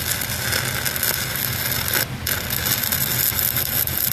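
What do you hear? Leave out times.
Shielded metal arc (stick) welding with a 1/8-inch Lincoln Excalibur 7018 electrode, running an overhead fillet weld.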